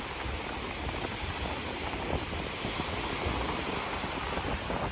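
Wind buffeting the microphone over the steady wash of Atlantic Ocean surf.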